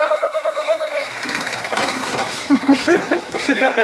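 A voice holds one long note for about a second, then a man's voice follows in indistinct, wordless vocal sounds, with a couple of sharp clicks partway through.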